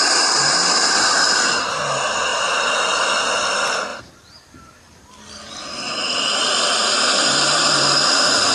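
Komodo dragon hissing: two long, breathy hisses of about four to five seconds each, with a pause of about a second between them.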